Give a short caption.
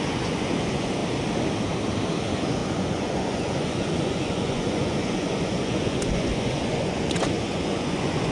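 Steady rush of water from a low rock cascade pouring into a river pool, with a couple of faint ticks.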